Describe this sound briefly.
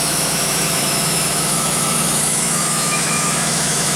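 Wood-Mizer portable band sawmill running steadily, its band blade cutting lengthwise through a maple log.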